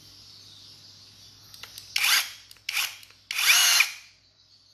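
Ingco 20V cordless rotary hammer run in three short trigger bursts about two seconds in, the motor whine rising and falling with each; the last burst is the longest and loudest.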